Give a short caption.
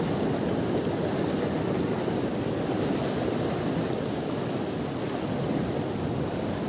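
River rapids rushing steadily and loudly over boulders close by.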